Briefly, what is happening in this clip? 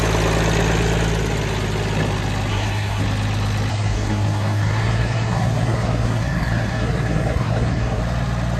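Heavy truck's diesel engine running under load as it pulls away with a low-loader trailer.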